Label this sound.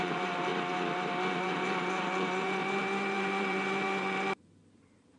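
mixer grinder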